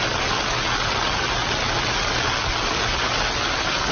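A steady rushing noise with a low rumble underneath, the outdoor sound of a phone video.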